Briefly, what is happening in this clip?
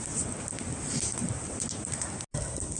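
Small campfire of wet, frozen wood crackling.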